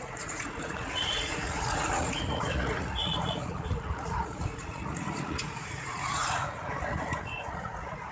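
Street traffic from motorcycles, scooters and cars running past, heard from a moving bicycle, with a few brief high-pitched tones.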